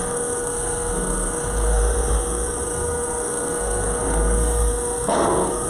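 Steady electrical mains hum with low rumble underneath, and a single sharp click about five seconds in.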